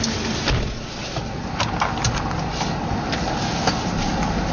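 Car driving, heard from inside the cabin: steady engine and road rumble, with a few light clicks.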